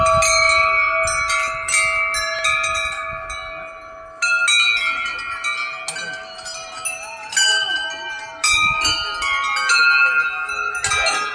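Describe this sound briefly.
Hindu temple bells being struck again and again.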